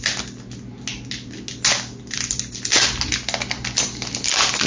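The foil wrapper of a Leaf baseball card pack crinkling in irregular bursts as it is torn open by hand. The loudest crackles come about three and four and a half seconds in.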